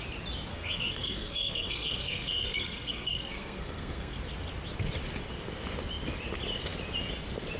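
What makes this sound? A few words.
bird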